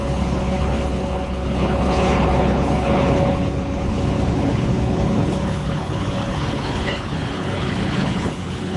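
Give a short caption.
Volvo B8R bus's rear-mounted six-cylinder diesel engine heard from inside the passenger cabin.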